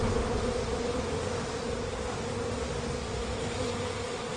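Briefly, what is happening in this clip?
A steady droning hum, swelling and fading in loudness.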